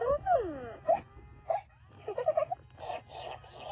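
Short wordless high-pitched voice sounds: brief gliding whines and murmurs broken by pauses, with a soft rustle near the end.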